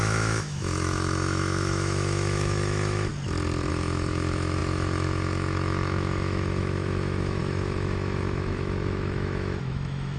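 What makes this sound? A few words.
motorcycle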